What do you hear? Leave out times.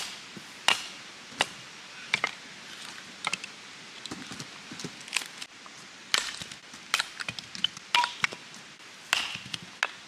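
Firewood being split into kindling on a rock.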